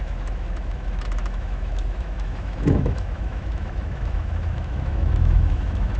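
Low, steady engine and road rumble inside a car moving slowly, swelling a little about four and a half seconds in. A brief falling voice-like sound is heard about two and a half seconds in.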